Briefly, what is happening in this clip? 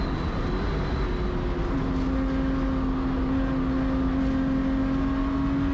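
Air-cooled 3.4-litre flat-six of a 1986 Porsche 911 race car, heard from inside the cockpit at high speed under load.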